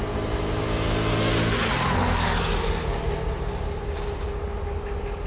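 A road vehicle passes close by about one and a half seconds in; its noise swells and then falls away with a drop in pitch. A steady low engine hum runs underneath.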